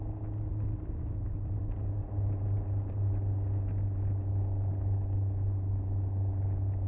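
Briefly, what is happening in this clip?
Open-top kit car's engine droning steadily at dual-carriageway cruising speed, mixed with road noise. Its note shifts slightly in pitch as the speed changes.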